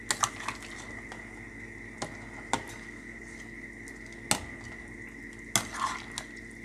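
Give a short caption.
Metal ladle stirring soup in a stainless steel pot, clinking sharply against the pot several times, over a steady hum.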